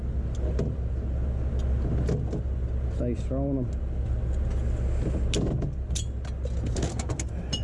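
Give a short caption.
A vehicle engine idling steadily under glass bottles and metal cans clinking and rattling as they are handled and sorted, with a few brief murmurs of a voice.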